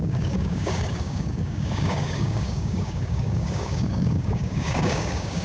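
Wind noise on the microphone of a small boat at sea, a steady low rumble. Waves splash against the hull about one, two and five seconds in.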